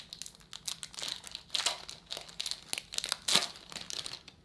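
Foil-lined wrapper of a 2019 Bowman baseball card pack being torn open and peeled back by hand, crinkling in a run of irregular crackles, loudest about two and three and a half seconds in.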